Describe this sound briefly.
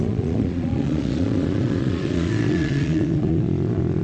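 1000cc grasstrack racing sidecar outfits at full race pace, their engines revving up and down as the riders work the throttle through the bends.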